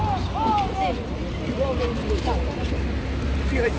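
Market chatter: nearby voices talking, not directed at the camera, over a steady low rumble.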